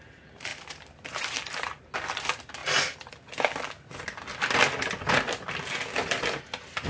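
Packaging crinkling and rustling in irregular bursts as it is handled. It begins about half a second in.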